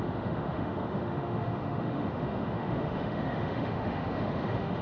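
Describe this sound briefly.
Steady low rumble and hiss of railway-station ambience.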